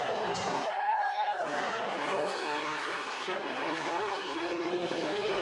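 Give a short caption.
NASCAR stock cars racing past on a short oval, several V8 engines at high revs overlapping, their pitch rising and falling as they pass.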